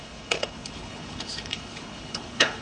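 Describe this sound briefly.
Hands handling the metal frame and wheel of a wheeled pressure-washer sandblaster make a few scattered light clicks and knocks.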